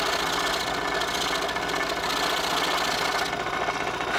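Scroll saw running, its fast-reciprocating blade working in an inside cut through a stack of basswood boards and cleaning out a corner. The cutting hiss stops about three and a half seconds in, leaving the saw's motor and blade running, with a brief knock near the end.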